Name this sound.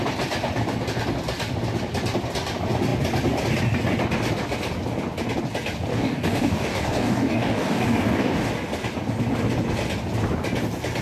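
train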